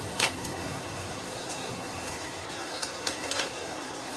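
A few short, sticky crackles as a dried glitter peel-off mask is pulled away from the skin, over a faint steady hum.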